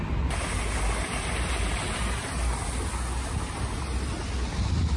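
Steady outdoor hiss of a rainy city square: rain and wet-road traffic noise, with a low rumble underneath.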